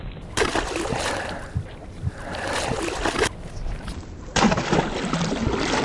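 Water splashing and sloshing at the surface beside a fishing boat as a hooked fish is played and netted. It comes in two spells of a few seconds each, with a short lull between.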